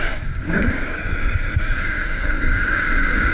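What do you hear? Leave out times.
Wind rushing over the microphone of a camera on a fast descent, with the steady rumble and scrape of a snowboard or skis running over groomed corduroy snow.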